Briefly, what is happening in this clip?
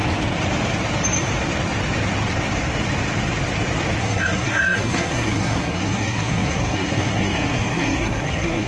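Cabin sound of a minibus on the move in slow traffic: its 1996 Mitsubishi 120 PS diesel engine running under a steady rumble of road noise.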